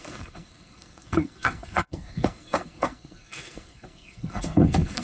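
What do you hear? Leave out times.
A machete chopping plant material against a wooden block.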